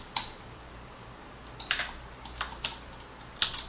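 A few scattered clicks from a computer keyboard and mouse, isolated strokes rather than continuous typing.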